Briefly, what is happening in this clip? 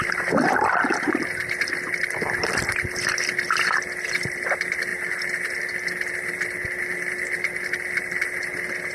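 Water heard underwater in a swimming pool: short swishing, splashy bursts.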